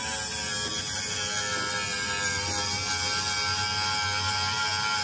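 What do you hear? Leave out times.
Steady, high whine of workshop power tools running.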